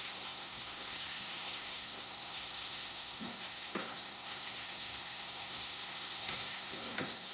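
Battered chicken strips sizzling in shallow hot olive oil, a steady frying hiss. A few faint knocks come from a utensil turning the pieces in the pan.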